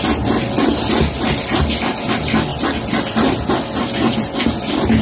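Two hedgehogs eating raw meat from a steel bowl: a continuous run of small, irregular wet chewing and smacking sounds.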